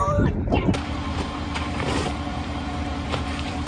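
Brief voices in the first second, then a car engine running with a steady low rumble and a steady hum.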